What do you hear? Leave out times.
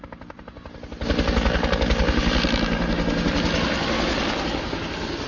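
Helicopter rotor blades chopping in a fast, even beat.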